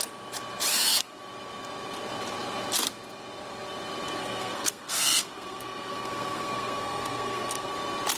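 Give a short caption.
Cordless drill-driver backing screws out of the power supplies' sheet-metal mounting tray in several short bursts.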